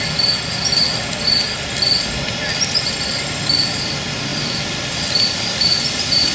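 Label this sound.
cricket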